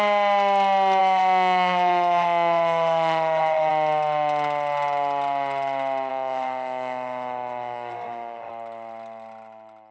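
Secomak 447 siren winding down, its wail falling slowly in pitch and fading away over the last few seconds.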